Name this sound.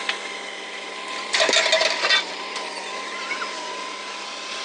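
drilling rig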